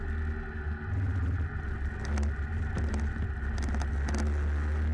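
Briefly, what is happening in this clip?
Rotax Max 125cc two-stroke kart engine heard onboard at racing speed, its revs climbing and dropping as the kart accelerates and lifts off for corners.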